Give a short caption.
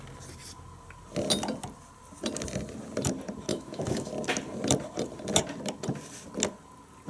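Hand-cranked 1900 Robert W. Paul 'Century' 35mm projector mechanism with a three-slot Geneva-type intermittent wheel, clattering rapidly while it runs. It goes in several short runs with loose clicks and knocks between them.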